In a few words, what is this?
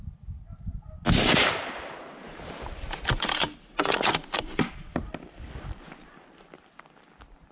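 rifle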